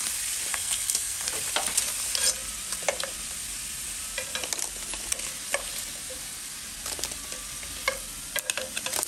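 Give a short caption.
Hot oil sizzling as flat puri dough discs deep-fry and puff up into round shells in a pan, with a metal slotted spoon clicking against the pan as they are turned.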